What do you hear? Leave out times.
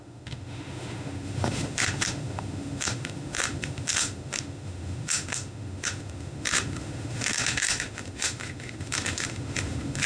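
Rapid plastic clicking and clacking of a 3x3 speedcube being turned at speed.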